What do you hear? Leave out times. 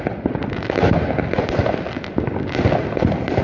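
New Year fireworks going off without pause.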